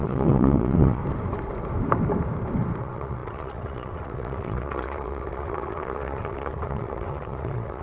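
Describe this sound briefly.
Wind buffeting the microphone as a bicycle rolls over a dirt trail, with tyre noise and a few sharp clicks and rattles over bumps.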